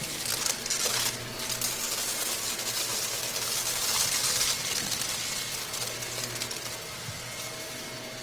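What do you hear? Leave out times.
Gray Shark vacuum running with its brushroll on over a mess of small scattered pieces.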